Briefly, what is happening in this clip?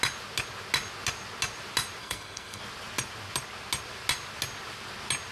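A large knife blade striking a thin stick laid on a stone.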